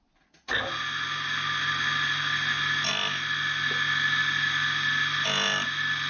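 Belt-driven milling machine switched on about half a second in, spinning a grinding wheel on a shop-made grinder attachment; it runs with a steady hum and a high whine, with two brief louder surges.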